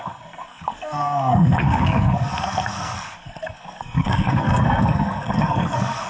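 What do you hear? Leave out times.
Scuba diver breathing underwater through a regulator.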